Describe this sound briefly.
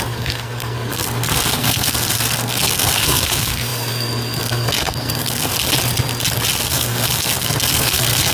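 Bissell vacuum running with its hose tool sucking grit, glitter and debris out of a shag rug.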